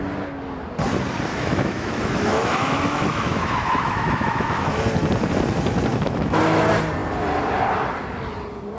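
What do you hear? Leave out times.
2013 Porsche Boxster S's 3.4-litre flat-six running through a cone course, its pitch rising as it accelerates, with tyres squealing in the turns.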